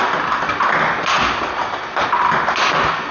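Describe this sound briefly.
Table tennis balls clicking in quick succession, struck by a TSP Hino-Carbon racket with tacky rubbers and bouncing on the table, in steady machine-fed practice.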